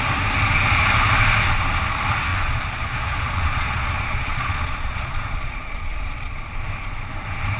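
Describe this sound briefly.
Wind rushing and buffeting over a helmet-mounted action camera's microphone as a bicycle descends a mountain road at speed.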